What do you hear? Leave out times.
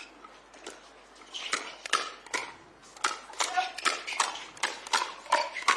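Pickleball paddles striking the plastic ball in a long rally of soft dinks, sharp pops at irregular spacing.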